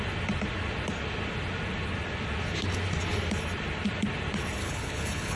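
Apple Pencil tips tapping on an iPad's glass screen: about ten sharp, irregular clicks, with a low steady hum underneath.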